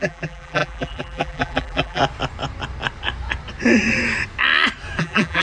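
A person laughing hard in a long run of quick "ha" pulses, about four or five a second, broken by two louder, higher squealing laughs about three and a half and four and a half seconds in.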